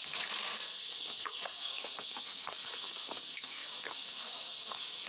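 Basketball game sounds: a ball bouncing and sneakers squeaking and scuffing on the court, over a steady high insect drone.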